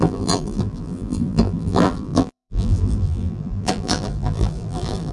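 Light metallic clicks and knocks of a bicycle chainring being handled and fitted against the crankset, a few at a time, the sharpest about two seconds in. A brief dead gap interrupts it about two and a half seconds in.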